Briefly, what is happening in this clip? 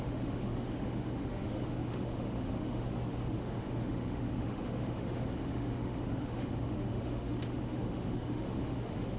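Air-handler blower running steadily with a low electrical hum. It is kept running by a burnt heat-strip relay on the control board that has melted shut and feeds power back to the blower.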